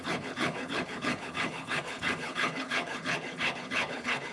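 Hand rasp filing the back of a wooden electric guitar neck in quick, even strokes, about three a second, taking down high spots to shape the neck contour.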